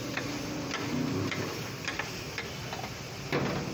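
Metal griddle spatula chopping chicken pieces on a flat steel griddle plate: sharp metal-on-metal clinks about twice a second.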